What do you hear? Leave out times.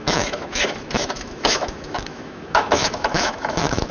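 Hand ratchet clicking in quick, irregular strokes as it snugs down the hood latch bolts.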